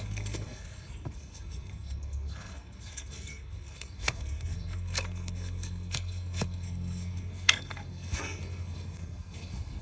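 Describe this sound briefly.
A hoof shovel cutting and scraping a donkey's overgrown hoof: irregular sharp clicks and scrapes.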